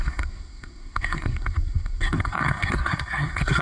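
Rustling and many sharp knocks and clicks close to the microphone: handling noise as the helmet-mounted action camera is moved about and taken in hand. The noise thickens from about two seconds in.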